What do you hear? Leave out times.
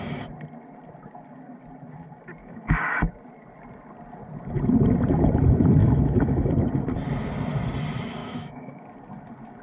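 A scuba diver's own breathing through a demand regulator.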